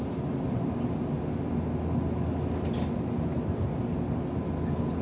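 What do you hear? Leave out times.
Tokyu Toyoko Line electric commuter train running along the track, heard from inside its cab: a steady rumble of wheels and running gear.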